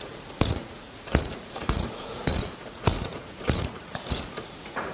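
Ratchet wrench clicking faintly, about ten short clicks a little under two a second, as the valve plate bolts are snugged lightly by hand before torquing.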